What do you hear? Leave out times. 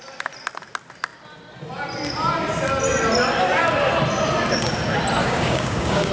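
Basketball bouncing on a hardwood gym floor in a large echoing hall, with many spectators' and players' voices shouting at once.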